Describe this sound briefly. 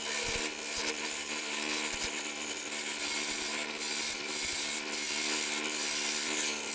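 Wood lathe running with a steady motor hum while a turning gouge cuts into a spinning wooden bowl blank, giving a continuous scraping, shaving cut.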